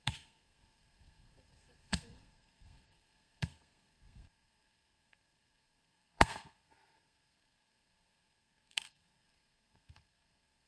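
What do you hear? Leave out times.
Hatchet striking and splitting firewood.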